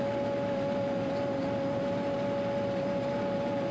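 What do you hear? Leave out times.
Caterpillar 140G motor grader's six-cylinder diesel engine running steadily under load as the grader travels, with a steady whine over the engine rumble.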